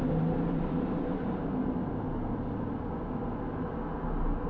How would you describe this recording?
listening to globe sculpture with contact mics